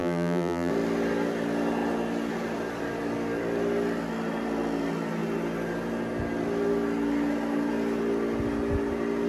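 Hoover Junior Exclusive U1206 upright vacuum cleaner running on carpet: a steady motor hum with a rush of air, settling to speed in the first moment after being switched on. Two low bumps come in the second half.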